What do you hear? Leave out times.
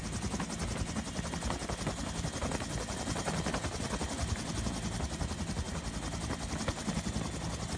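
Bell UH-1 Huey helicopter running steady and loud from inside its open cabin, the two-bladed main rotor beating over the turbine, as it descends to land.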